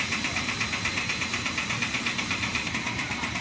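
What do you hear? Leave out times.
Wheat-chip snack extrusion line running: steady machinery noise with a rapid, even pulse and a thin steady high whine.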